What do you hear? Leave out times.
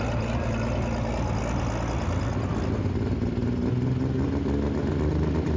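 Turbocharged engine of a pulling vehicle running hard under load: a dense rumble.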